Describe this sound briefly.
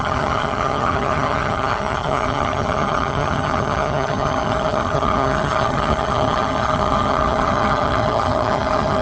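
Small 12-volt geared electric motor running steadily, driving a wooden beam engine model: a faint, even hum made of several fixed pitches.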